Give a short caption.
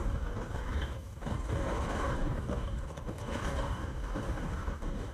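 Motorcycle being ridden and picking up speed at low road speed: the engine running under a steady low rumble of road and wind noise.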